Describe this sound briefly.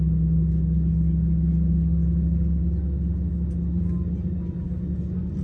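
Steady drone inside an airliner cabin before departure.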